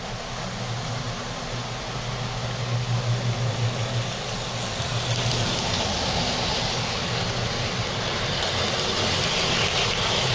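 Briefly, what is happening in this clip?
O scale model trains rolling past close by on metal track.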